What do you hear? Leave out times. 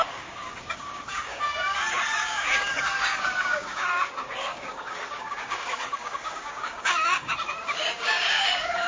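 A flock of breeder chickens in a nest-box poultry house, clucking and calling over each other, with some longer drawn-out calls. Now and then a sharp knock is heard as the wooden nest-box boards are handled.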